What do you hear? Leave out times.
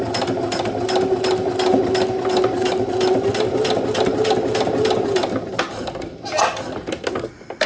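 Brother Innovis F420 computerized sewing machine stitching a curved seam through clear PVC: short runs of needle strokes broken by pauses and handling clicks.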